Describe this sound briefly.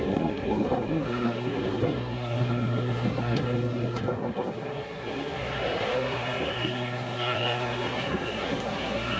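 Lombardini diesel engine of a Palfinger Crayler truck-mounted forklift running as the machine drives and manoeuvres, its engine speed shifting up and down a few times.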